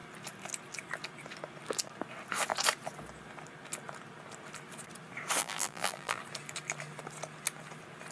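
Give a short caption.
Close-miked eating: bites and crunches into a burger and fried chicken.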